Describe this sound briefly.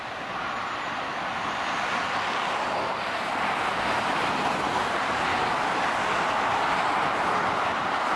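Steady motorway traffic noise from lorries and cars passing below: a constant hiss of tyres on the road with engine noise, swelling and easing a little as vehicles go by.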